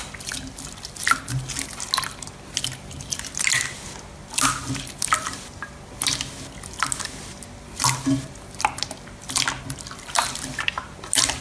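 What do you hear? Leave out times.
Slime being handled, with sticky clicks and pops over a low hum.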